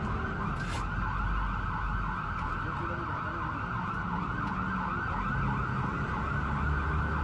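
Ambulance siren sounding a fast, rapidly repeating yelp, over the low rumble of road traffic and engines.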